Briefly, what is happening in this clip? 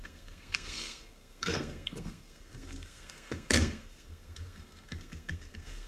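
Small clicks and taps of an RC car's aluminium and carbon-fibre chassis parts being handled and fitted by hand.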